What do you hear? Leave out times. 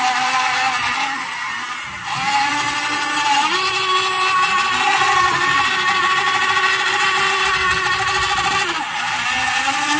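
Remote-controlled CAT 320D model excavator's electric track drive motors and gearboxes whining while driving, the pitch rising and falling as the stick is moved.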